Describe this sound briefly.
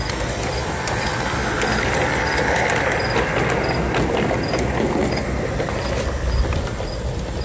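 Garden-scale model train running on brass track.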